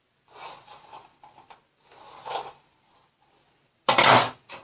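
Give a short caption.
Scattered short rubbing and knocking noises.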